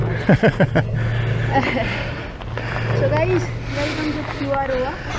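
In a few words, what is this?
speech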